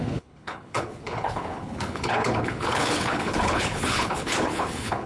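A door being handled: after a brief hush, a run of knocks, scrapes and rattles as it is opened and pushed through.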